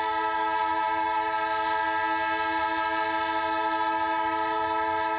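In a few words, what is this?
diesel locomotive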